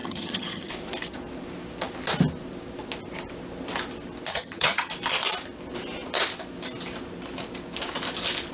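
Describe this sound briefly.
A plastic toy jewelry box being handled and unwrapped: scattered clicks and taps of hard plastic.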